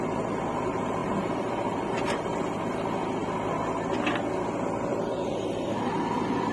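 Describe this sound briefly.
Diesel engines of a JCB 3DX backhoe loader and an Eicher tractor running steadily while the backhoe loads earth into the tractor's trolley.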